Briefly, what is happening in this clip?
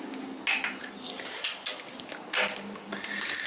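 Long-handled socket ratchet clicking in short, irregular runs as rocker arm bolts are run down, with the handle swung back and forth between strokes.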